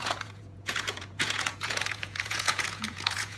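Plastic wrapper of a Woolworths Bricks collectable pack crinkling as hands tear it open and pull it apart, with a short lull a little under half a second in.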